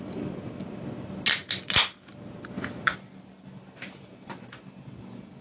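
Aluminium drink can's ring-pull being cracked open: three sharp clicks in quick succession about one and a half seconds in, the last the loudest, followed by a few fainter small clicks.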